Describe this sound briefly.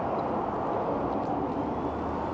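Steady urban traffic noise.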